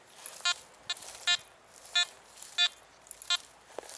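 Nokta Makro Anfibio Multi metal detector beeping in two-tone mode: a short tone each time the coil passes over a buried test target, about every 0.7 seconds, each beep at the same pitch.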